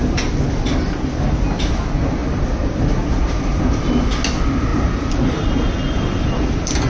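Spoon clinking against stainless-steel bowls and containers several times, the sharpest clink about four seconds in, over a steady low rumble of background noise.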